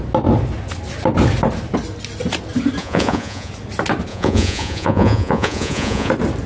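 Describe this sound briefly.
A butcher's cleaver knocking and clinking on a wooden chopping block while a goat leg is worked.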